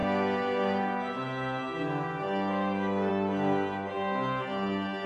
The Vicarage, Vicarage Ln, Kirkby Stephen, UK - Choir Practice
Kirkby Stephen church choir rehearsal. Pearl MS-8 mic and SD MicPre 10t. Part of a set of sounds recorded and mixed by Dan Fox into a sound mosaic of the Westmorland Dales.
England, United Kingdom, 16 May 2022